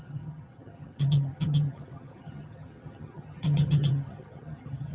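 Clicking at a computer: two quick double-clicks a little past a second in, then a run of about four clicks near four seconds, each click with a dull low thud beneath it.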